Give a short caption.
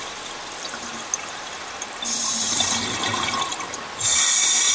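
Scuba diver breathing through a regulator underwater.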